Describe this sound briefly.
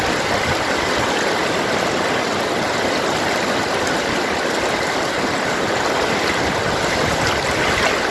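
Water rushing steadily over a reservoir's overflow weir, shallow water pouring across the concrete crest and spilling down in white water.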